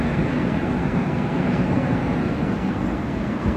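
LG split air conditioner's indoor unit running, its fan giving a steady airflow noise.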